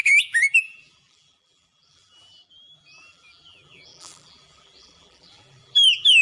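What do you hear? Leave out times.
Oriental magpie-robin singing in loud bursts of rapid, downward-slurred whistled notes.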